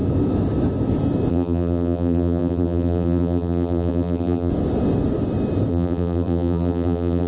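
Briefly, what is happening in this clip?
Steady engine and airflow noise inside a jet airliner's cabin during the climb after takeoff: a low rumble with a faint steady whine above it.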